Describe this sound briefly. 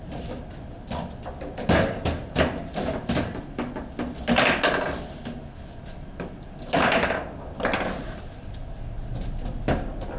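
Table football in play: irregular sharp knocks and clacks of the ball, the plastic figures and the rods.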